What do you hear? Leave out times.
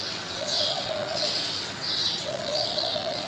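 Birds calling.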